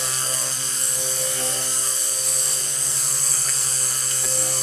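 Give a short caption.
Cuisinart Smart Stick immersion blender running steadily with an even hum, its shaft in a bowl of soap batter, blending it toward trace.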